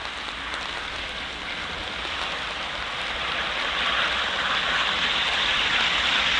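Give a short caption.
Three-cylinder A1 Pacific steam locomotive 60163 Tornado accelerating hard with a heavy train, its exhaust growing steadily louder as it approaches.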